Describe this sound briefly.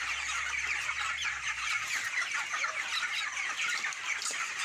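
A large flock of white broiler chickens calling all at once.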